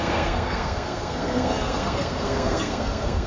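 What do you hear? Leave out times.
Train running past on electrified track.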